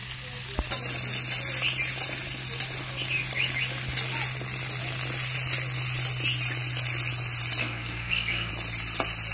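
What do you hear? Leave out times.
Cubes of vegetable sizzling in hot oil in an iron wok.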